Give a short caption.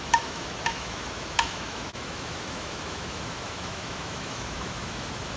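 Steady, even hiss of falling water.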